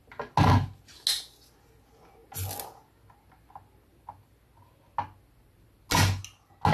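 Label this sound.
hand tool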